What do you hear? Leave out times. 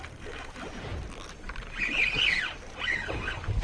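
Steady low wind and water rumble on a small boat at sea.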